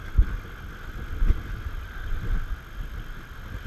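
Footsteps on creek-bed boulders, heard as dull low thuds about once a second through the worn camera, over a steady high hiss.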